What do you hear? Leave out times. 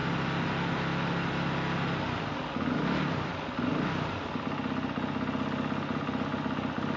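Honda CRF450R dirt bike's single-cylinder four-stroke engine, warming up, revved in three short blips.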